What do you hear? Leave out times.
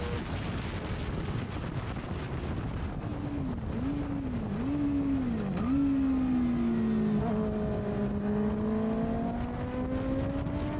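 Formula 2 racing sidecar's 600cc four-cylinder engine at race speed under heavy wind rush, holding a high note that climbs slowly along the straight.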